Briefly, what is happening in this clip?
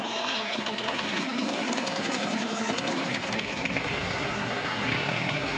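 Metal clinks and knocks from a bottle jack and its steel handle, with a couple of squeaks that fall in pitch.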